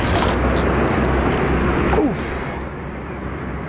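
Muffled rushing water noise under a steady low rumble, going duller about half a second in, with a few faint clicks, then quieter from about two and a half seconds in.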